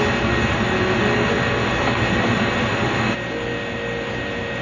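Steady hum and hiss of a fast-food restaurant's kitchen equipment and ventilation, dropping to a quieter, steady room hum about three and a half seconds in.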